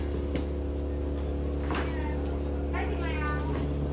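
A cat meowing once, a high-pitched call that bends downward in pitch near the end, over a steady low mechanical hum. There is a single sharp click about two seconds in.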